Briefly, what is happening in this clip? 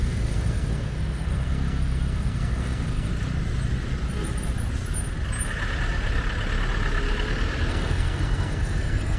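Road traffic on a busy city street.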